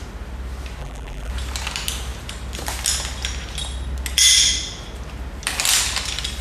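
Metal rope-access hardware clinking and rattling, with rope rustling, as carabiners and devices are handled on the harness. The loudest is a sharp metallic clank about four and a half seconds in, with more clinks after it.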